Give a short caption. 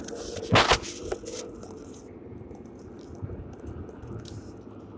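Handling noise of a phone being set on a car dashboard.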